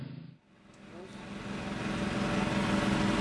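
A small engine running steadily. It comes in about half a second in and grows louder.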